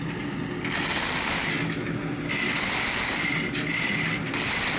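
Manual chain block hoist being worked, its chain rattling and ratcheting in spells of about a second, over a steady low hum of running engine-room machinery.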